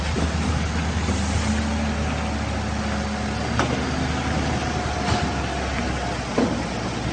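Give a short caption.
Truck engine running steadily at low revs.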